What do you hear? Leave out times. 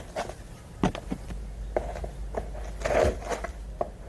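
Hands handling a taped cardboard shipping box: scattered taps, knocks and scrapes of cardboard on a wooden desk.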